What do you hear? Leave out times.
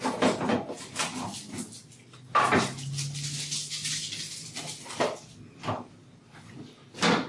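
Scattered clicks, knocks and rustles of plastic ingredient canisters and their lids being handled and set down.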